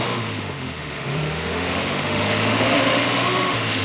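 Off-road truck's engine revving as it drives, its pitch rising and falling several times.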